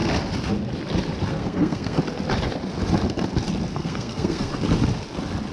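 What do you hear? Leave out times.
Close crinkling and rustling of a woven plastic tote bag and plastic-wrapped items being handled, an irregular crackle.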